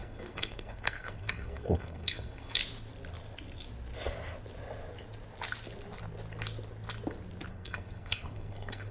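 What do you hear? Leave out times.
Eating sounds from a person chewing and biting mouthfuls of turmeric rice and chicken curry eaten by hand: a steady run of small mouth clicks, with one sharper click late on. A faint low hum runs underneath.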